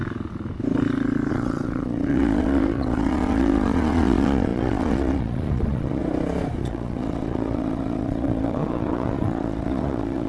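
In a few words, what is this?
motorcycle engine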